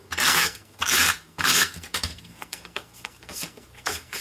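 Snail adhesive tape runner drawn three times in quick succession across the back of a cardstock panel, each stroke a short zip of tape laying down. After that come lighter paper rustles and a sharp click about four seconds in as the card is handled.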